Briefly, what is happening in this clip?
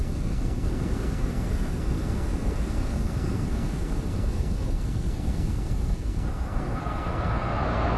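Motorcycle on the move: steady wind rush over the microphone over the low running of the engine and tyres.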